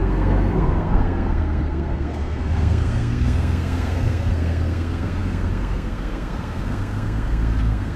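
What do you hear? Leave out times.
Road traffic: several cars driving past on a narrow street, their engine and tyre noise swelling and fading as each goes by, over a steady low rumble.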